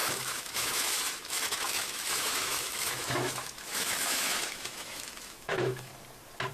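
Clear plastic bag crinkling and rustling as a vacuum cleaner's floor brush head is unwrapped from it by hand, for about five seconds. Then two sharp knocks about a second apart as the plastic brush head is handled.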